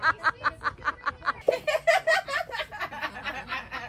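Someone laughing hard in a long run of quick, evenly spaced bursts, about five or six a second, snickering and giggling.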